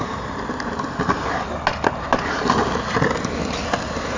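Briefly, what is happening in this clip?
Skateboard on concrete: wheels rolling, sharp clacks of tail pops and landings, and the trucks scraping along steel rails in several grinds.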